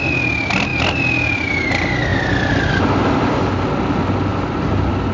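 Steam whistling from a pipe, a high tone that slowly falls in pitch and fades out about two and a half seconds in, over a steady low engine rumble with a few knocks.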